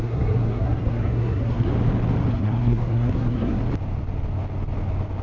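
Harley-Davidson cruiser's V-twin engine running steadily at highway cruising speed, heard from the handlebars. About three and a half seconds in, the note changes abruptly at an edit to another steady engine hum.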